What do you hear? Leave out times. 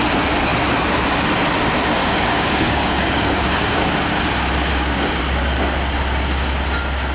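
KiHa 47 diesel railcars rolling past and slowing into the platform.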